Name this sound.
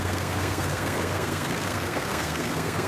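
fountain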